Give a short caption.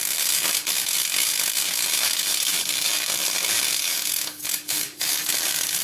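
Wire-feed welding arc crackling and hissing steadily as a bead is laid on a steel frame, with a steady low hum underneath.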